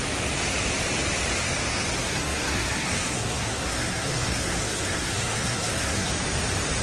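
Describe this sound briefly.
Keila waterfall, a wide river waterfall, pouring over a rock ledge with a steady rushing sound.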